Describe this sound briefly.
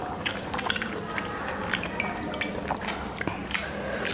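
Close-up eating sounds of puchka (pani puri) and chicken lollipop being bitten and chewed: many short crunchy clicks mixed with wet, juicy mouth sounds.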